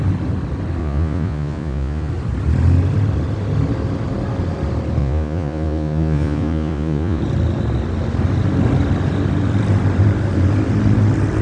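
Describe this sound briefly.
Road traffic passing.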